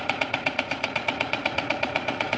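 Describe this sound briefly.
Heavy construction machinery running, its diesel engine noise carrying a fast, even pulsing.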